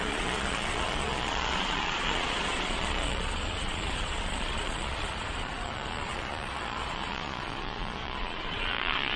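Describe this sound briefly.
Road traffic of buses and taxis: steady engine and tyre noise.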